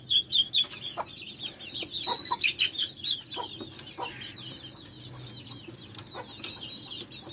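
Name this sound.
chicks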